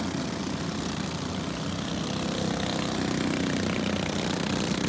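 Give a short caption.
Several junior sprint cars' small engines running as the pack laps a dirt oval, the drone swelling and easing as the cars come round.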